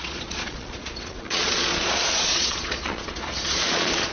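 Crinkly rustling of a gift bag's tissue paper as a puppy digs its head into it. It comes in two spells: the first starts suddenly about one and a half seconds in, and a shorter one follows near the end.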